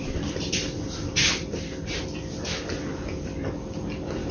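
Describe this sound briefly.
Chewing sounds from a mouthful of crunchy taco shell: a handful of faint crunches and mouth clicks.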